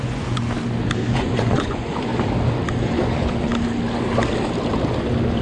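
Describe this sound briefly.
Steady rush of flowing water with a low hum beneath it.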